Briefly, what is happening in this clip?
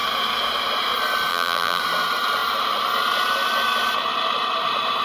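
Hydraulic pump of a radio-controlled excavator whining steadily over a hiss as the grapple works a rock, its pitch wavering slightly up and down with the load.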